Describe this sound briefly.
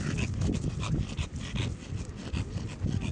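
American Bully dog panting as it walks on a leash, with short breaths repeating over a steady low rumble.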